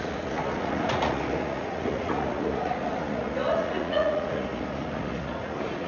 Torbogen, Salzburg, Österreich - In einem Torbogen
Eine Touristengruppe kommt vorbei und lauscht einer Reiseleiterin.